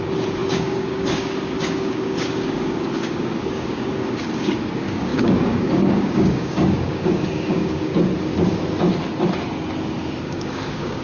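A steady low machine hum made of several tones, with a stretch of louder, irregular low sounds about halfway through.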